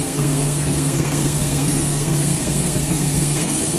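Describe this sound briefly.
Laser cutting machine running: a steady hum with a high hiss.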